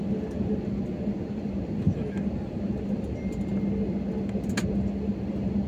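Cabin noise of a jet airliner decelerating on the runway just after landing, spoilers raised: a steady low engine drone and rumble. There is a single low thud about two seconds in and a sharp click about four and a half seconds in.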